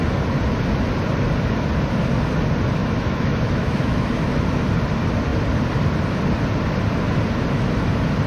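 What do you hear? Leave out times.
Water pouring over a small waterfall, a steady rushing noise.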